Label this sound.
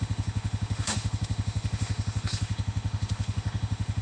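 engine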